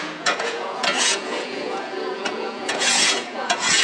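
Metal kitchen utensils scraping and clattering on steel, a handful of short rough strokes, the loudest about three seconds in.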